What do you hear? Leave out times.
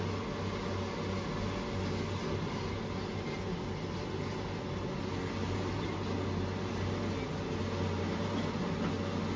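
Heavy construction equipment's diesel engine running steadily, a constant low drone, with a few faint knocks.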